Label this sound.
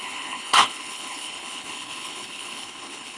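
electrical arcing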